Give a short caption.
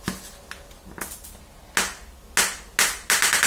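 Hand-held murukku press being worked to squeeze dough out onto a plate: a string of sharp clicks and knocks.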